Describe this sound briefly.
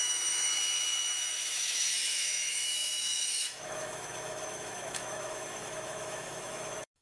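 Ryobi 9-inch benchtop band saw starting up and running with a steady whine.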